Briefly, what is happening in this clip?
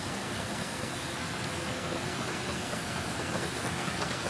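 Sawmill saw running and cutting through timber as logs and slabs are pushed through it.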